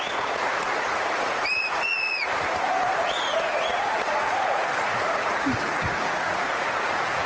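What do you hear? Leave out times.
A large studio audience applauding steadily, a dense, even clapping of many hands.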